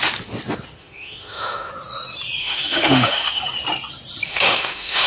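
Hands splashing and sloshing in shallow muddy water while groping for fish, with a few sharp knocks.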